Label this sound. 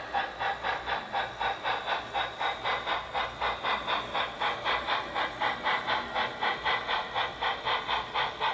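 model train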